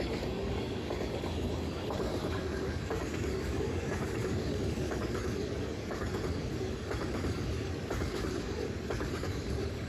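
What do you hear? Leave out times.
Freight train of tank cars rolling past at a grade crossing: a steady rumble of steel wheels on rail, with an even clickety-clack as the wheel sets pass over the rail joints.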